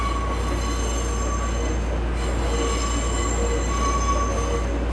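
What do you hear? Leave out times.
Electric commuter train running along the track beside a station platform.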